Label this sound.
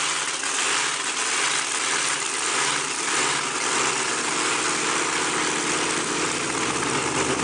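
race car engine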